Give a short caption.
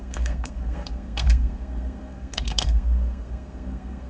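Scattered clicks and taps of a computer keyboard and mouse in a few small clusters, over a steady low hum.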